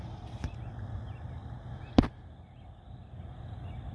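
Outdoor trackside ambience: a low steady rumble with faint bird chirps, and one sharp click about two seconds in.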